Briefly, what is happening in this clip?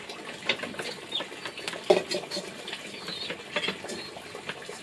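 Chickens: many short, high chirps throughout.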